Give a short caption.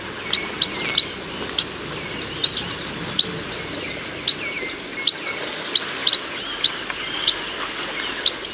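Chestnut munias calling.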